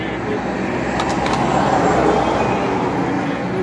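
A road vehicle passing close by, its noise building to a peak about halfway through and then fading, with faint chanting underneath.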